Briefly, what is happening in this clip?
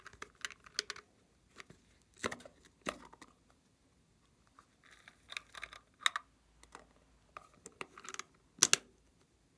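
Small plastic containers being handled: the lid of one clicked open and its flakes shaken out into a glass dish, giving irregular sharp clicks, taps and short rustles.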